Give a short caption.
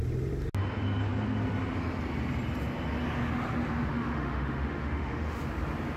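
Steady low rumble of motor-vehicle noise.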